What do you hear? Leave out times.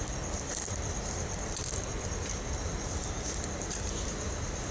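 A steady, fast-pulsing high trill of crickets chirring at night.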